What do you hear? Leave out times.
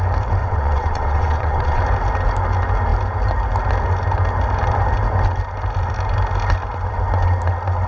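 Steady low rumble of wind and road vibration picked up by a handlebar-mounted GoPro Hero 4 as a bicycle rolls along a paved trail, with a few faint clicks.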